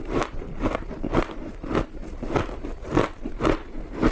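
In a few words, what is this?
ice chewing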